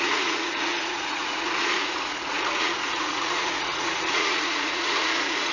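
Handi Quilter Moxie long-arm quilting machine running and stitching as it is guided by hand across the quilt: a steady motor hum with the needle working, its pitch wavering slightly as the stitch regulator in precision mode matches needle speed to how fast the machine is moved.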